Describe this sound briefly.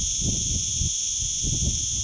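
Steady, high-pitched buzzing of insects singing in chorus, with low, irregular thuds underneath.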